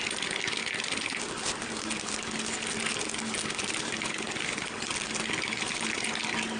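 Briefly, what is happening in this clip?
Close-miked eating sounds: crackling and crinkling as cooked snake skin and meat are peeled apart by hand, with chewing and wet mouth sounds.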